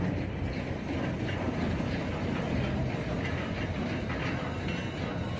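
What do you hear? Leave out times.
A long train of SecureGuard 800 steel barrier segments with mesh fence panels, being towed on its wheels across pavement: a steady rolling rumble with continuous rattling and clanking of the linked steel sections.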